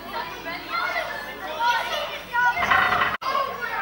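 Background chatter of distant voices, scattered and indistinct, with a short burst of noise about three seconds in followed by a momentary dropout in the sound.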